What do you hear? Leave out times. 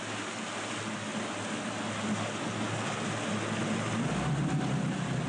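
Motorboat under way at speed: wind buffeting the microphone and the wake rushing and churning behind the stern, with the boat's engine running underneath.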